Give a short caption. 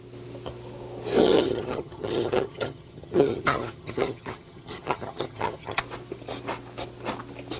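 Close-up chewing of a mouthful of raw damselfish sashimi and crunchy vegetables in cold doenjang soup.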